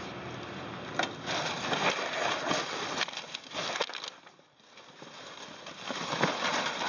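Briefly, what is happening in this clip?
Cardboard, plastic bags and paper rustling, crinkling and crunching in uneven bursts as gloved hands dig through dumpster debris, with scattered clicks and knocks from the stiff packing material being moved.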